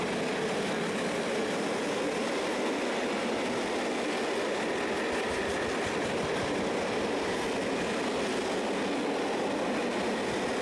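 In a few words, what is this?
freight train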